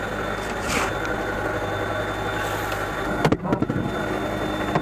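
Boat engine running steadily with a low hum, with a short clatter of knocks about three and a half seconds in.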